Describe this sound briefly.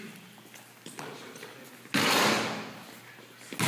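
Basketball bouncing and thudding on a hardwood gym floor during a pickup game, with players' voices and shouts in the large, echoing hall.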